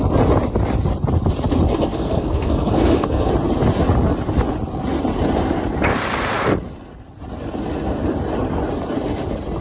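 Wind buffeting the phone's microphone while skiing downhill, mixed with the hiss of skis sliding over groomed snow. About five and a half seconds in, a brief harsher scrape, then the noise drops away for a moment before returning.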